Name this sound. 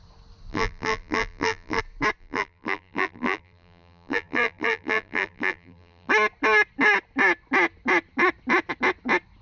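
duck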